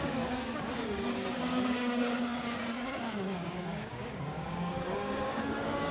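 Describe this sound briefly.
Several 26-35cc petrol two-stroke engines of radio-controlled racing boats running flat out together, a high buzzing whine with overlapping notes that keep rising and falling in pitch.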